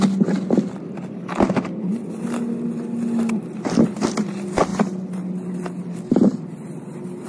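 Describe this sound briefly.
Plastic grocery bags rustling and knocking as they are set down in a car trunk, a dozen or so sharp clacks and thumps over a steady low hum.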